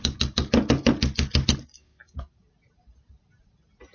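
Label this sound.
pouring liquid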